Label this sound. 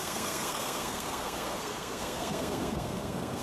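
waves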